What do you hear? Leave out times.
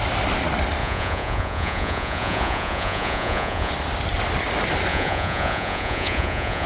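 Wind buffeting the microphone over the steady wash of sea waves on the shore.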